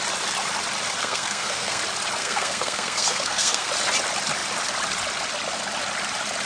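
Shallow mountain stream running and trickling over rocks, a steady rush of water. A few short high-pitched sounds come about two and a half to three and a half seconds in.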